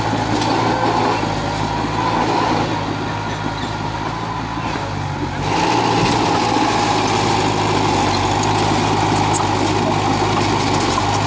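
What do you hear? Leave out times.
Komatsu D31 bulldozer's diesel engine running steadily.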